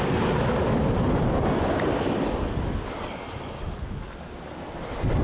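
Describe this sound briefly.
Wind buffeting the microphone over the wash of sea waves on the shore.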